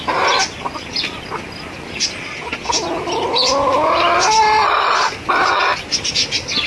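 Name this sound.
chicken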